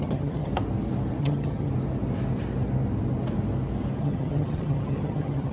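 Shopping cart rolling across a smooth store floor: a steady low rumble, with a few light clicks.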